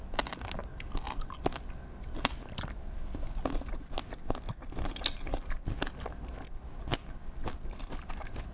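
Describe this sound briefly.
Close-miked eating sounds.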